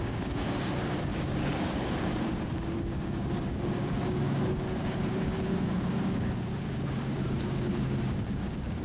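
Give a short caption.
Class 03 diesel shunter's eight-cylinder Gardner engine working as it pulls coaches away, with the coaches rolling past on the rails.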